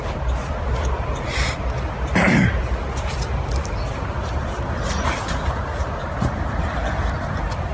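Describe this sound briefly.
Outdoor ambience of a steady low rumble with faint high chirps.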